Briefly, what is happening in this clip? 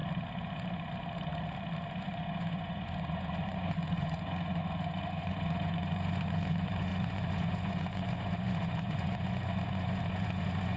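KTM 350 EXC-F dirt bike's single-cylinder four-stroke engine running steadily as the bike is ridden, heard from on board.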